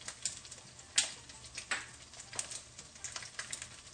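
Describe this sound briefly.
Eggs frying in a little oil in a nonstick skillet, sizzling steadily with scattered small pops.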